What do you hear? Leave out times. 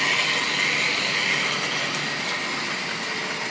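Model railway trains running on the track.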